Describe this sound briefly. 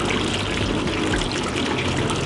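Tap water running steadily from an outdoor pipe, splashing over hands and a raw chicken wing being rinsed under the stream.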